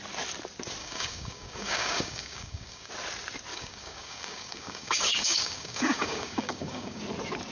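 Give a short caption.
Macaques giving occasional short calls over a quiet background.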